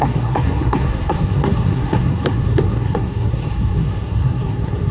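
A cleaver chopping on a block: a steady run of knocks, about three a second, growing fainter and stopping a little past halfway, over a low hum of street noise.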